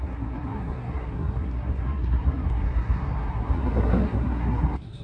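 Road and wind noise heard inside a moving car: a steady rushing sound that swells slightly and then cuts off suddenly about four and a half seconds in.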